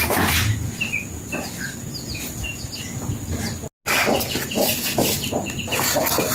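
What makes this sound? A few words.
room tone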